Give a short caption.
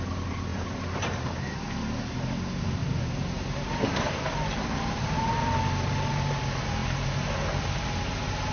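Off-road 4x4 truck engines running at low revs, rising and falling as the trucks crawl over roots and ruts.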